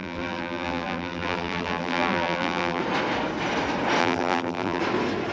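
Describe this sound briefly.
An airplane passing overhead.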